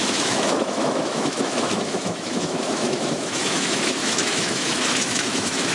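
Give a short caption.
Steady rain falling during a thunderstorm.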